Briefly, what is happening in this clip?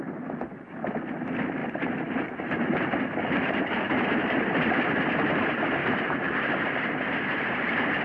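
Galloping horses and a horse-drawn wagon rattling along.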